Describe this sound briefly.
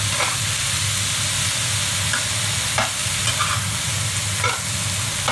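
Egg fried rice sizzling in a wok as a metal spatula stirs and tosses it, with irregular sharp clinks of the spatula against the wok over a steady hiss. A steady low hum runs underneath.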